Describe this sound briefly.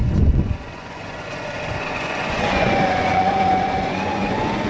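Large farm tractors running in a muddy field.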